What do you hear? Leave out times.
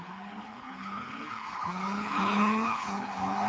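Car engines revving hard over and over, with tires screeching as cars do burnouts and spin their wheels.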